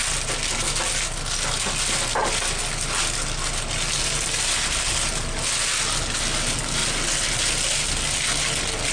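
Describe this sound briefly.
Hot cooking oil sizzling and crackling in a pan heated on high until it smoked, as it heats for frying fish.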